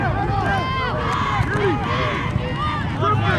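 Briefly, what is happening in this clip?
Many voices yelling at once from the sidelines, a continuous tangle of overlapping shouts during a youth football play.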